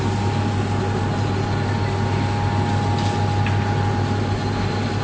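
Biomass sawdust briquette machine running steadily: its electric motor and screw extruder give a constant low hum with a thin, high steady whine over it.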